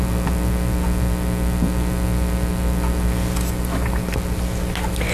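Steady electrical hum with faint ticks and scratches of a dry-erase marker writing on a whiteboard, and one sharp click about four and a half seconds in.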